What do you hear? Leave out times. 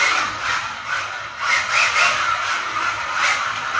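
Kyosho Mini-Z AWD 1/28 RC car drifting on a tiled floor: a steady electric motor whine with the tyres scraping and squeaking across the tiles and frequent small clicks.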